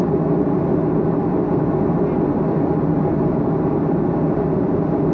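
Steady cabin drone of a Boeing 757-200 in flight: engine and airflow noise with a low hum, picked up by a camera stuck to the cabin window.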